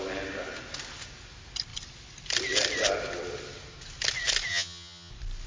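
Press cameras' shutters clicking in short rapid bursts, about four times, over a low voice.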